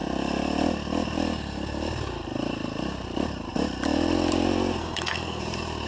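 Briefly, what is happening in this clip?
Dirt bike engine running and repeatedly revving up and falling back as the bike rides a rough trail, with a few sharp knocks from the bike over bumps.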